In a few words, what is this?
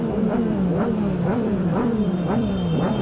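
motorcycle engine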